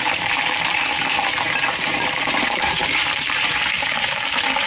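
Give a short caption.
Battered chicken pieces frying in hot oil in a kadai.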